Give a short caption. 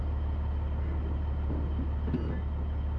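Diesel engine of a 1984 Peterbilt cabover tractor running steadily with a strong low hum, heard from behind the cab. A few short knocks come through.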